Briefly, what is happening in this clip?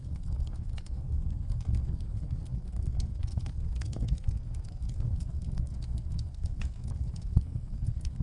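Wood logs burning in a fireplace.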